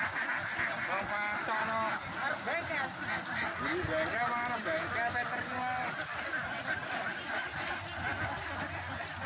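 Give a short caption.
A flock of Javanese ducks quacking, many calls overlapping.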